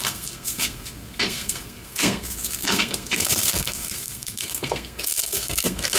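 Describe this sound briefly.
Stacks of baseball cards being handled.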